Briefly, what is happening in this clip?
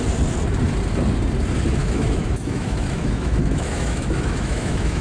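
Freight cars rolling past at close range: a steady rumble of wheels on rail with clickety-clack over the rail joints and an occasional clank.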